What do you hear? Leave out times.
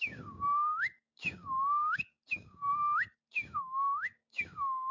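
Whistling: a long held note.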